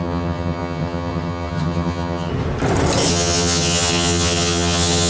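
A steady low background hum, then about halfway a sudden loud sizzle starts as a halved tomato meets a hot cast-iron ridged grill pan over a gas flame. The sizzle carries on steadily.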